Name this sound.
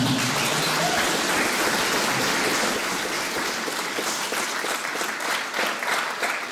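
applause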